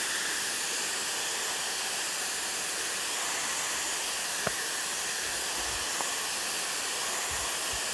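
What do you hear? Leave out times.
Steady rushing of a waterfall, a constant hiss of falling water.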